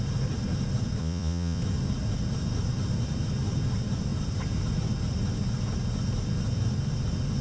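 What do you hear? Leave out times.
Airbus A320 cockpit noise on approach: a steady low rumble of airflow and engines with a fainter even hiss.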